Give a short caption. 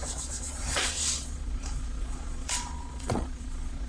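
Laptop being handled on a desk.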